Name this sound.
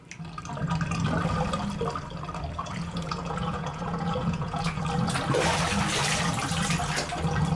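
water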